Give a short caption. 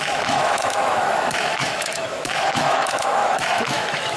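Rapid .22 rimfire biathlon rifle shots from several athletes firing prone at once: dozens of sharp cracks at uneven spacing.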